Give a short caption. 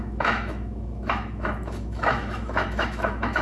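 A metal screw rod being turned out by hand from the threads of a 3D-printed plastic rocket tail section.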